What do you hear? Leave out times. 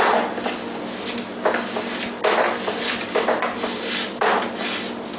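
Handling noise of hobby work at a table: a few sharp knocks and clatters as small parts and tools are picked up and set down on a plastic cutting board.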